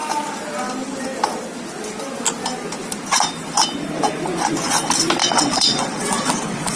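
Light metallic clinks and taps as a new chainsaw cylinder is worked by hand down over the piston and its rings, with a handful of sharp clicks between about two and a half and five and a half seconds in.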